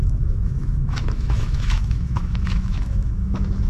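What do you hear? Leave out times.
Irregular small crunches and rustles in grass and gravel as a Shih Tzu puppy noses about close to the ground, over a steady low rumble.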